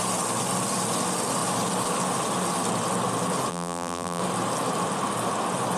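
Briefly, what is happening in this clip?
Diced potatoes sizzling steadily in hot oil in a kadai.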